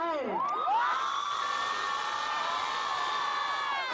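Concert crowd cheering and screaming. After a short rising-and-falling shout at the start, high-pitched screams are held steady for about three seconds.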